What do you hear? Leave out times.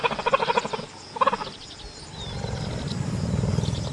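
Big cat vocalising: a low rumbling growl.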